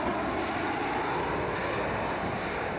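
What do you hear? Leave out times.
Lockheed C-130 Hercules transport's four turboprop engines running loud as it passes low overhead on landing approach with gear down.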